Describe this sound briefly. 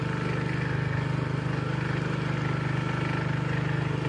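John Deere 140 garden tractor's single-cylinder engine running steadily as the tractor drives back and forth pushing dirt with its front blade.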